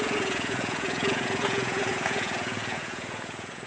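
A small engine running steadily, growing fainter near the end.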